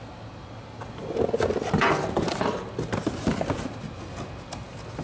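Cardboard box and bubble-wrap packing rustling and crinkling, with light knocks, as a replacement truck fender is pulled out of it; the crackling starts about a second in and dies away about three seconds later.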